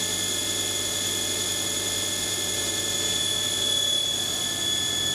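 Spindle of a Hardinge 710 XV vertical machining center running steadily at 3,000 RPM, an even, high-pitched whine.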